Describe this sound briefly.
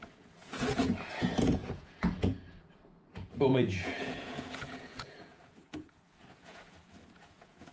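Multimeter continuity buzzer beeping as its probes touch the terminals of a compression driver.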